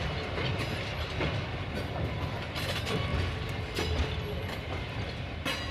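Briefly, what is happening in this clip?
LDH1250 diesel-hydraulic shunting locomotive moving through the station tracks: a steady engine rumble, with wheels clicking over rail joints and points.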